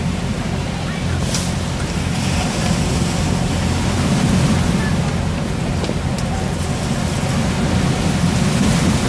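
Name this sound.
sea waves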